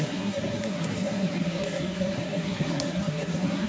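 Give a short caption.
Steady machine hum holding one even pitch, with a few faint light clicks from wire connectors being handled and pushed onto the terminals of a power switch.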